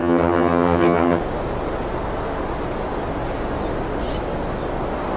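Forest ambience: a steady rushing hiss that drops to a quieter level about a second in, with small birds calling faintly: a sharp chip early, a few soft chirps, and a quick high trill of about six notes near the end.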